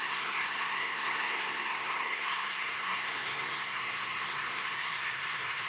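Original 427 big-block Chevrolet V8 from a 1967 Corvette running steadily on an engine run stand, its exhaust going out through a short chrome muffler.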